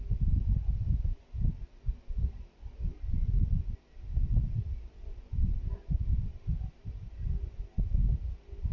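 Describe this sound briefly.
Irregular low thumps and rumbling from a phone being handled while someone types on its touchscreen, picked up close on its own microphone.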